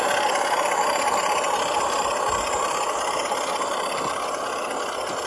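G-scale model diesel shunting locomotive running along the track with a train of loaded wagons: a steady mechanical running noise that slowly gets a little quieter.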